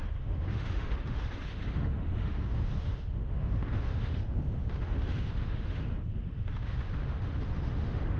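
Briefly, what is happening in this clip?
Wind rushing over an action camera's microphone and mountain bike tyres rolling over dirt during a fast downhill descent, a loud rumble with irregular surges and dips over the bumps.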